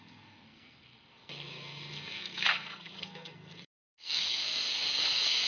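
Water from a tap running and splashing into a tub, louder from about a second in. After a short break, a pressure cooker vents steam through its whistle weight with a loud, steady hiss: the cooker has come up to pressure.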